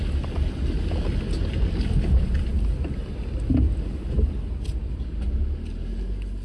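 Off-road vehicle driving over a rough trail: a steady low engine and road rumble, with a sharp knock about four seconds in and a lighter one just after.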